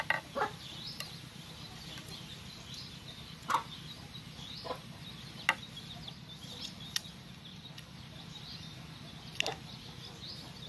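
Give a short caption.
Domestic fowl clucking.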